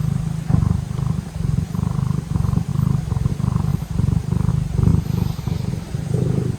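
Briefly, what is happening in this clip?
Long-haired tabby cat purring while being stroked on the head: a soft, low rumble that swells and eases in a steady rhythm.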